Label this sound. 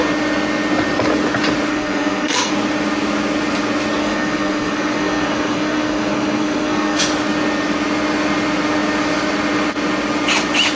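cordless drill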